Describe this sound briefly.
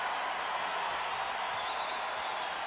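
Large basketball-arena crowd making a steady roar of cheering and voices.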